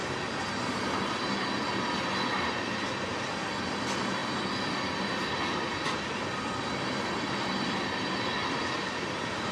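Freight train of tank cars rolling past close by: a steady, loud noise of steel wheels running on the rails.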